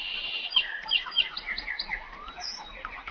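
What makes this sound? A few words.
birds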